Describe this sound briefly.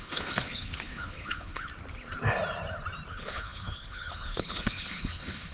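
Outdoor birds calling, with repeated short chirps and warbling notes, over scattered light clicks and rustles.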